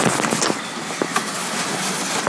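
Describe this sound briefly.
Snow crunching and the plastic scoop of a Garant snow sleigh scraping as it is slid and jerked to tip out its load of snow.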